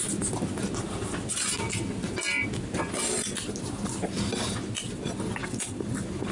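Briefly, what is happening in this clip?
Close-miked eating sounds: wet chewing, sucking and lip smacking on spicy duck feet curry and rice eaten by hand, with many short sharp clicks scattered throughout.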